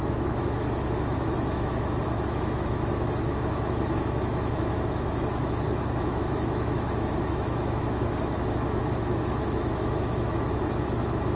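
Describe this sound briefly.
JR Shikoku 1000 series diesel railcar idling at a standstill, a steady low engine drone.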